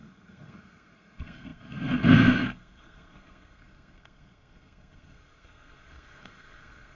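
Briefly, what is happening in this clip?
Small waves washing onto a pebble beach.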